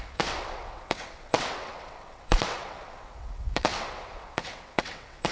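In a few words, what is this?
firework barrage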